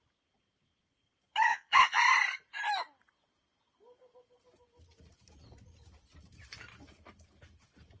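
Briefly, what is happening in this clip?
Red junglefowl rooster crowing.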